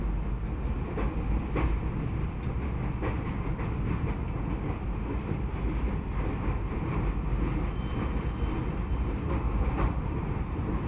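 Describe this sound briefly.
Train running over a steel truss bridge, heard from on board.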